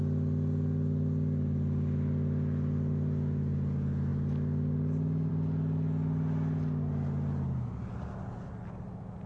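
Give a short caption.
Silverado's swapped 6.0 L V8 with a Texas Speed 223/226 cam, Kooks 1-7/8 headers and Borla XR-1 muffler, accelerating hard away. A loud exhaust note holds a nearly steady pitch with small steps up.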